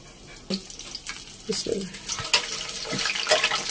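Chicken pakora batter deep-frying in hot oil, sizzling and crackling. It grows much louder from about halfway through as more batter goes into the oil.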